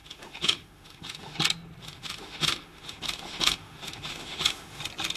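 Wall clock ticking about once a second as its second hand steps, each strong tick followed by a fainter click.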